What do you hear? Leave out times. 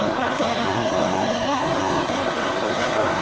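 Boeing 777-300ER's GE90 turbofan engines running at taxi idle: a steady rushing noise with a thin, even whine held over it.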